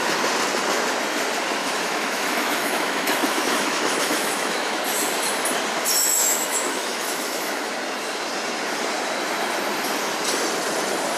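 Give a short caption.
Autorack freight cars rolling past: a steady rumble and clatter of steel wheels on rail, with brief high wheel squeals now and then.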